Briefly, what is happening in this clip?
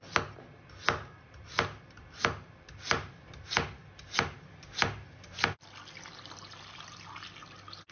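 Kitchen cooking sounds.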